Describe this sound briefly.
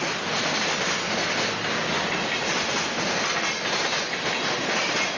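Union Pacific manifest freight train's cars rolling past close by: steady wheel-and-rail noise with a continuous clickety-clack of wheels over rail joints, and now and then a thin high wheel squeal.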